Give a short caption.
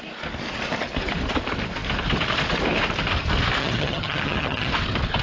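Wind rushing over the microphone of a body-mounted camera, with a rough rattling clatter from a mountain bike riding fast over rough trail.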